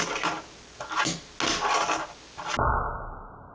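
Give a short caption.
Fingerboard being flicked into heelflips on a tabletop.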